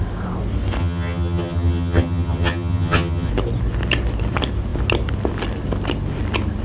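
A person chewing a mouthful of open sandwich with the mouth closed, close to the microphone: soft, irregular wet mouth clicks, two or three a second.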